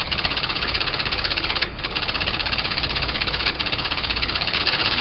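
A steady, very rapid mechanical rattle, like a motor running, with a brief break in its upper part about one and a half seconds in.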